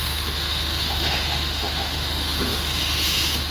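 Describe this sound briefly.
Construction-site noise: a steady low engine hum, like a machine idling.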